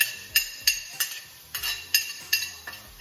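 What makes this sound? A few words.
spoon and pan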